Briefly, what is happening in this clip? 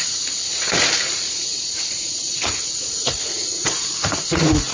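Forest insects, crickets and the like, buzzing steadily and high-pitched, with a handful of sharp clicks and snaps scattered through.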